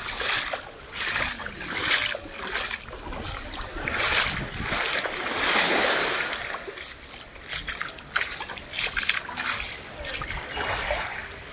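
Seaside ambience: sea water washing with wind on the microphone, swelling to a louder rush about six seconds in.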